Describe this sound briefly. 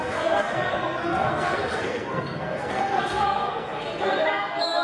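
A basketball bouncing on the hardwood floor of a gymnasium during play, with players' and spectators' voices echoing through the hall.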